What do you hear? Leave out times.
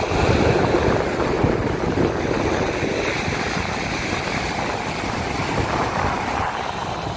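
Small ocean waves breaking and washing up a sandy beach.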